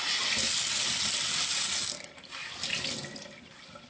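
Kitchen tap running into a stainless steel sink as a cloth is rinsed under it. The water stops abruptly about two seconds in, followed by a few fainter splashes.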